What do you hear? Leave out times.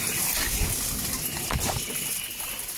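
Reeds rustling and brushing against a small boat as it pushes through a reed bed, with a few sharp snaps and light water sloshing.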